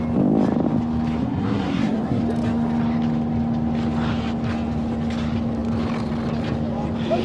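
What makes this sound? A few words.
fart noise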